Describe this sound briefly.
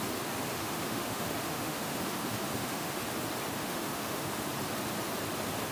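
Rushing water of a fast-flowing stream, a steady, even roar of water.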